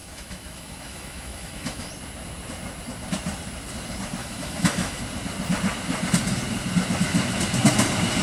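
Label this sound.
train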